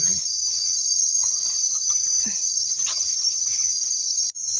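Loud, steady, high-pitched insect chorus, a continuous shrill buzz that breaks off for an instant about four and a half seconds in.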